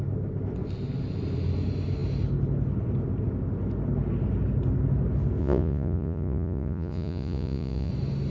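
Steady low hum and rumble of background noise, with two short spells of hiss, about half a second in and again near the end.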